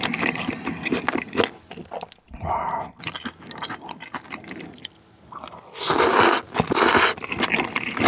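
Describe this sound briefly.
Close-miked eating of jjamppong noodles.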